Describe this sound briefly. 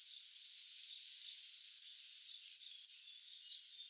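Goldcrest nestlings begging in a dense, shrill chatter of very high, rapid notes.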